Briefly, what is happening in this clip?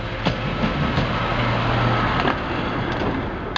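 Small rod-coupled diesel shunting locomotive running past on the track.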